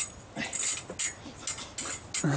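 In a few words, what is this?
bandsaw blade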